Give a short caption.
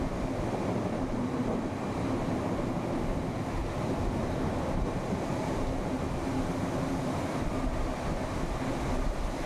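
Steady running noise of a steam-hauled train heard from on board: the carriage rumbles and rattles on the rails.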